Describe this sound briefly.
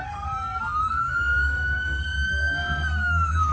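Emergency vehicle sirens passing, switching between a slow rising-and-falling wail and a fast yelp.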